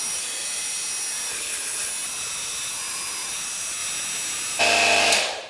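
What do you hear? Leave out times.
AstroAI 12V portable tire inflator running as it pumps up an inflatable pool float.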